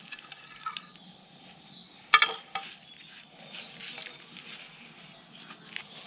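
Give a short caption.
Gloved hands working and pressing potting soil into a ceramic pot around a small tree's roots: soft rustling and crumbling with scattered clicks and a couple of sharp knocks.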